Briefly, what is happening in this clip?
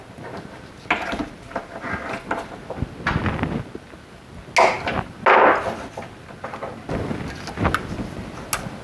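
Cells and metal tabs of an old NiCad drill battery pack being pulled apart and handled on a wooden bench: irregular knocks, scrapes and clicks.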